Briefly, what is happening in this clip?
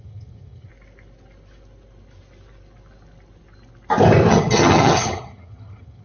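Mostly quiet.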